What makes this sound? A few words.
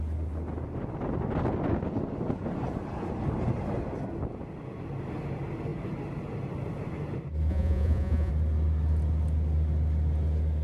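vehicle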